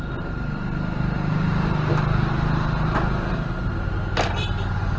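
A low motor drone that swells and then settles lower, under a faint steady high whine, with a couple of sharp clicks and a short burst of high chirping beeps about four and a half seconds in.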